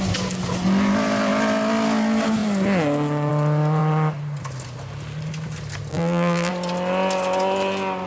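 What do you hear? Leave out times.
Rally car engines at high revs on a gravel special stage, pitch dropping and climbing again and again through braking and gear changes as they pass.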